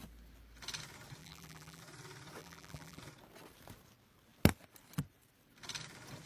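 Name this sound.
knock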